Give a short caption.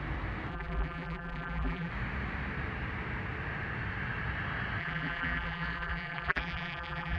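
Jet engines of a twin-engine regional jet running on the runway.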